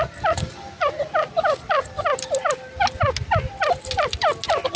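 Grey francolin calling: a fast run of short, sharply falling notes, about four a second. Two low thumps come a little over three seconds in.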